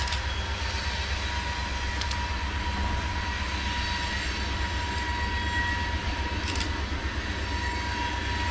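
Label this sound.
diesel locomotive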